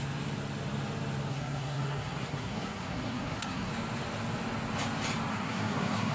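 A steady low machine hum, with a few faint clicks about halfway through and again near the end.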